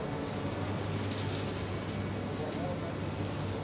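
Passenger train at a station platform: a steady rumble with a low hum, mixed with the murmur of a crowd's voices.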